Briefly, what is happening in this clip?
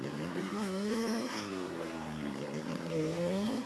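Motorcycle engine revving hard, its pitch rising and falling again and again, while the rear wheel spins in loose dirt. The engine is straining under load because the bike is bound up in heavy packing tape and cannot pull away.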